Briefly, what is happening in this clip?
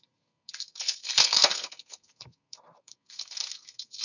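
Foil hockey card packs being torn open and crinkled by hand, one after another.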